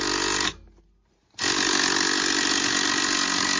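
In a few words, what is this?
impact wrench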